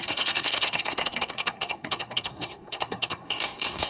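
Rapid metallic clicking as a universal joint and socket are worked in a hydraulic shop press: a quick clatter at first, then separate sharp clicks a few times a second.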